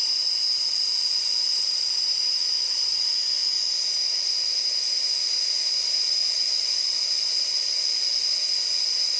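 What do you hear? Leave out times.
Air-acetylene torch burning straight acetylene with no oxygen, its flame held on a steel bar to heat it for bending: a loud, steady hiss with a high whistling tone.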